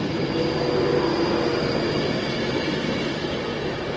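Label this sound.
electric train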